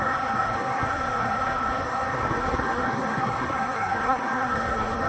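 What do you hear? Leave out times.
Walkera Scout X4 quadcopter's motors and propellers whining steadily as it hovers, heard from the drone's own camera over a rush of wind and propeller noise.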